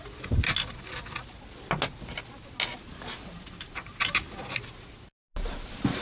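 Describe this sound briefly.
Hands working the X-carriage and Acme nut blocks along a Workbee CNC's aluminium gantry rail and lead screw: scattered clicks, small metallic rattles and scrapes, with a couple of sharper knocks.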